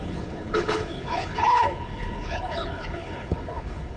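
Footballers shouting to each other on the pitch: a short call, then a louder high-pitched shout about one and a half seconds in, followed by fainter calls.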